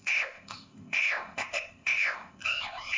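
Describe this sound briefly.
Indian ringneck parakeet chattering and babbling in a rapid, unbroken string of short, high-pitched, laugh-like syllables.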